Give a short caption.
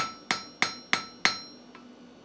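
Hand hammer striking a red-hot steel bar on an anvil, drawing out a taper, in runs of quick blows, each leaving a short metallic ring, with brief pauses between runs.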